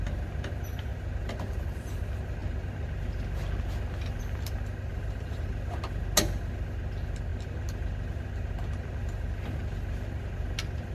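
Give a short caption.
Compact tractor's diesel engine running steadily.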